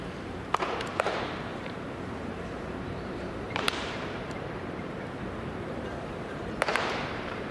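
Sharp cracks of a baseball striking a bat or catcher's mitt during live batting practice, each echoing off the stadium: a quick cluster about a second in, another near four seconds and another near seven, over a steady background hum of the ballpark.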